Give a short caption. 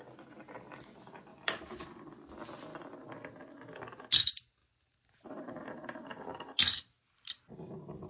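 A glass marble rolling down the grooves of a wooden HABA marble-run slope. It makes three stretches of even rolling rumble, broken by sharp clacks as it drops from one level to the next.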